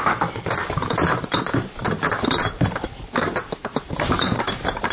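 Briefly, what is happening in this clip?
Glass beer bottles clinking and knocking together inside cardboard boxes as the boxes are moved, in a run of irregular knocks and clinks.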